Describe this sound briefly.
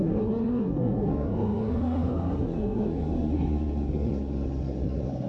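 Aprilia RS660's parallel-twin engine under way, its revs climbing and dropping back again and again as the bike accelerates, shifts and slows.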